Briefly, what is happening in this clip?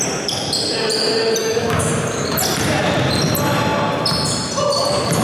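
Indoor pickup basketball in a reverberant gym: a ball dribbling on the hardwood floor, sneakers squeaking in many short, high squeaks, and players calling out.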